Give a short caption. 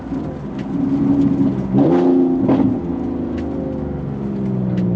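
Nissan 370Z Nismo's 3.7-litre V6, heard from inside the cabin, accelerating repeatedly through the gears. The engine note climbs in pitch, drops at each gear change and climbs again, several times.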